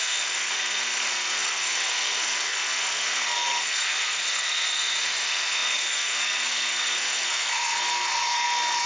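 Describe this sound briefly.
Milling machine's end mill cutting along the edge of an aluminium plate.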